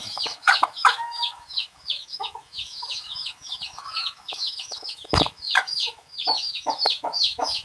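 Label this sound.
chicken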